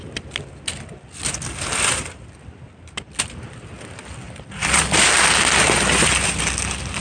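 Dry leaf litter crackling and rustling in short bursts with a few sharp clicks, then a longer, louder stretch of rustling starting about four and a half seconds in.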